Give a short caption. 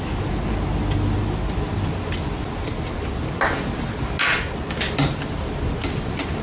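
Scattered small clicks and light metallic taps of tiny metal parts and a precision screwdriver on an opened iPhone 7, as its battery connector bracket is fitted and screwed down. There are a dozen or so of them, a few sharper than the rest.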